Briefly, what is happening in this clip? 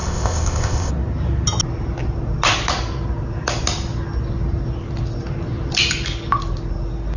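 Eggs tapped and cracked against a glass mixing bowl: a few separate sharp clicks, some with a brief glassy ring. A steady low hum runs underneath.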